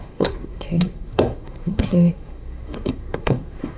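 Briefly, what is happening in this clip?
LEGO bricks clicking together and plastic pieces being handled, with sharp clicks scattered through.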